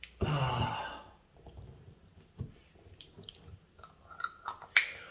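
A short vocal groan, then quiet handling of a glass hot-sauce bottle with small scattered clicks. The bottle's screw cap is twisted, giving one sharp click about five seconds in.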